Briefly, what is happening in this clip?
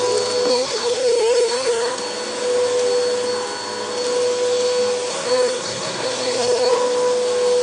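Bissell PowerForce Helix Turbo bagless upright vacuum running on low-pile carpet: a steady motor hum with a whine over the rush of airflow.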